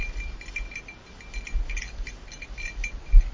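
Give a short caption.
A small bell jingling irregularly, a bird dog's collar bell shaking as the dog moves about. Low thumps of footsteps in the grass come underneath it.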